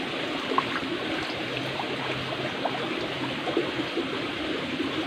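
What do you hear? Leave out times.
Shallow stream running over small rocks: a steady trickle with small water plinks here and there.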